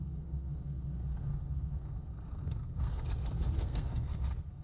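Cabin noise of a taxi on the move: a steady low rumble of engine and tyres on the road. About three seconds in, a louder rush of noise comes in for a second and a half, then falls back.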